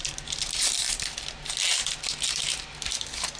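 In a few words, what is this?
card pack wrapper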